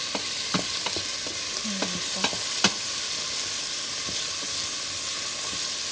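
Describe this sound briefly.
Chopped onions tipped into hot oil with frying garlic in a stainless steel pan.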